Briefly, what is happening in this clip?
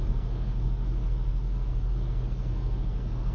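Semi-truck's diesel engine running steadily, heard from inside the cab.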